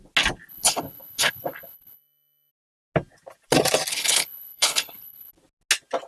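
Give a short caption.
Small clicks, taps and rustles of hands handling jumper wires and circuit boards on a tabletop, as the wire ends are pushed into header pins and a mini breadboard. About ten short clicks and taps come in uneven succession.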